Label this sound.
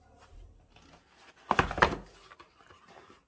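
tap water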